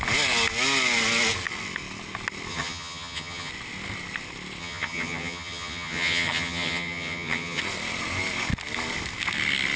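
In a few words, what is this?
dirt bike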